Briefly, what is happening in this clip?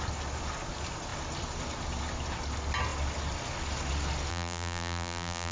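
Onion-tomato spice masala sizzling gently in a wok as it is fried down (bhuna) and stirred with a wooden spatula, over a steady low hum.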